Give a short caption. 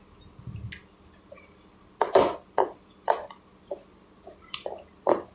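Close-up chewing of a mouthful of fresh strawberries.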